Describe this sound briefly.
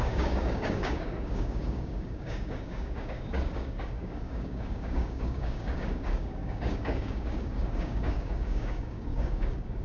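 Tatra T3 tram heard from inside the car as it runs along the track: a steady low rumble from the running gear, with rattling and repeated knocks from the wheels and body.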